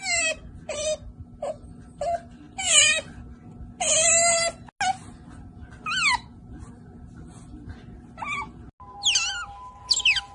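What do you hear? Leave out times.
Otters squeaking.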